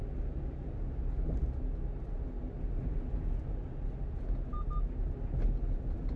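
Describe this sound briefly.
Steady low drone of a one-ton truck cruising at highway speed, heard inside the cab: engine hum under road and tyre rumble.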